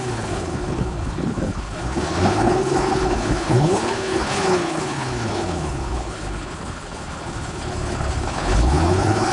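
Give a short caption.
Porsche 911's flat-six engine revved in repeated quick throttle blips, a dozen or so, each climbing and falling back, with the engine revving freely.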